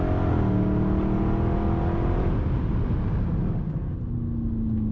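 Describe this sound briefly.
2020 Dodge Charger Scat Pack's 392 HEMI V8 under full throttle, heard through an open window from inside the car.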